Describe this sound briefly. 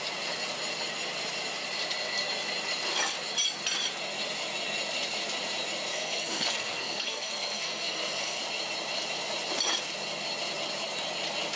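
Counter-stacker with paper interleaver running: a steady mechanical clatter of belts and mechanisms.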